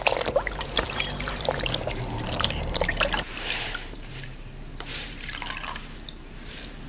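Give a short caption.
Water splashing and dripping in a plastic basin as hands wash feet and legs with a wet cloth, in small irregular splashes and drips.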